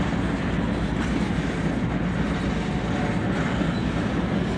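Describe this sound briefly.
Freight train of empty bulkhead flatcars rolling past close by: a steady noise of steel wheels running over the rails.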